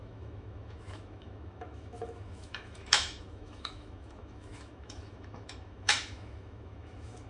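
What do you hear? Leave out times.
Plastic clicks and handling rattles as foam darts are pushed one by one into the six-chamber rotating drum of a Nerf Elite 2.0 Commander RD-6 blaster.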